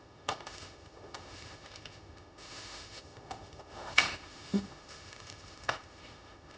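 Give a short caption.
Hands handling a display turntable and small parts: scattered sharp clicks and taps with stretches of rustling.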